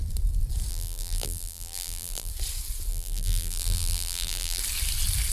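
Bacon sizzling in a pan over a campfire, with a few sharp pops; the sizzle grows louder about three and a half seconds in. Wind rumbles on the microphone underneath.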